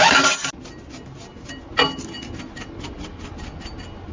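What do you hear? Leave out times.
Electric hand drill boring a twist bit through steel bar.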